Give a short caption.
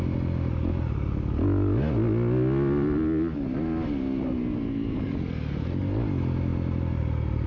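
Dirt bike engine ridden hard around a motocross track, revving up and dropping back again and again as the rider accelerates, shifts and backs off for turns.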